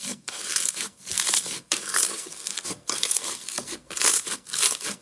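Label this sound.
slime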